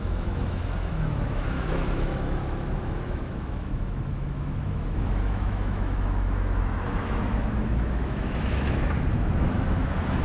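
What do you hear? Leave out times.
Car driving along a road: a steady rumble of engine, tyres and wind.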